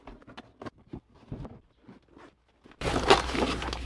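Zipper on a fabric tool bag being pulled open, with the rustle of the bag and of paper inserts being handled; the handling gets louder and busier about three seconds in.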